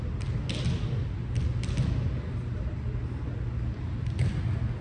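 Volleyball impacts in a gymnasium: a handful of sharp knocks spread over a few seconds, over a steady low rumble of the hall.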